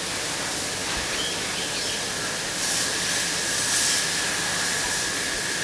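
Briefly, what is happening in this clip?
High-voltage arc burning inside an incandescent light bulb, fed by a ZVS driver and flyback transformer: a steady hiss with a thin high whine, flaring up briefly a few times.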